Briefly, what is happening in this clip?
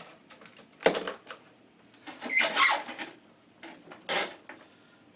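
A CRT monitor and its side speakers being slid and nudged into place on a wooden desk: a few short scrapes and knocks.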